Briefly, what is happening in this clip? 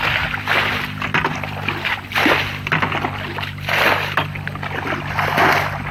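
Shallow water sloshing and splashing in a muddy rice-paddy channel, in a quick, uneven string of splashes.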